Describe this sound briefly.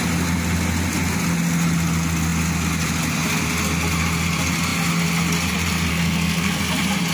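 Kubota DC-70 combine harvester's diesel engine running steadily as the machine cuts rice, a constant low hum with a steady droning tone.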